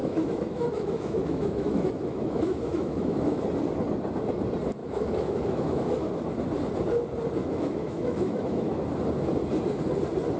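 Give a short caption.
Mixed freight cars (boxcars, a tank car, covered hoppers) rolling past: the steady noise of steel wheels running on the rails.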